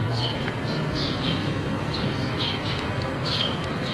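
Helicopter flying overhead, a steady low rumble of rotor and engine, with birds chirping again and again in short falling notes.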